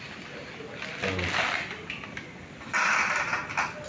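A bundle of dry spaghetti going into a pot of water: a sudden sharp clatter about three seconds in, fading away over most of a second.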